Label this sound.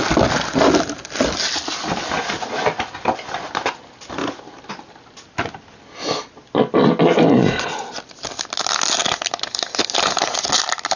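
foil wrapper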